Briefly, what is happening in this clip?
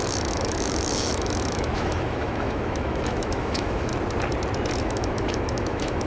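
Steady rushing noise of turbulent water churning below a river dam.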